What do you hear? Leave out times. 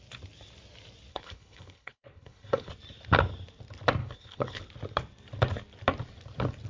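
Potato masher working soft potatoes, butter and cream in a glass bowl.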